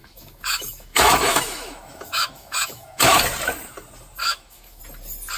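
Audi 2.0 TDI engine being turned over slowly by hand with the rocker cover off: two loud strokes about two seconds apart, each sharp at the start and fading over half a second, with lighter clicks in between.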